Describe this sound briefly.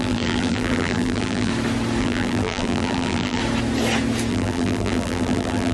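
A steady low mechanical hum with several steady tones, with a few faint clicks.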